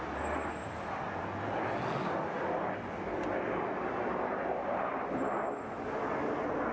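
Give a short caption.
Formation of military jets passing low overhead.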